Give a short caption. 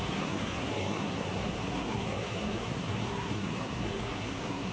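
Circular knitting machine for mink blanket and faux-fur carpet fabric running steadily: a continuous mechanical hum with a steady low drone.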